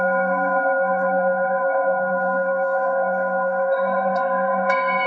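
Metal singing bowls ringing, struck with a wooden mallet: one strike right at the start, then three lighter strikes in the last two seconds. Several bowls sound together as long, layered ringing tones over a low hum that wavers slowly.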